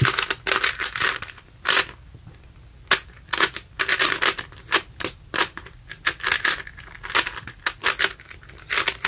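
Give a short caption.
LEGO-brick 3x3 puzzle cube being turned fast in a speed solve: quick runs of plastic clicks and scraping as the layers turn, broken by short pauses.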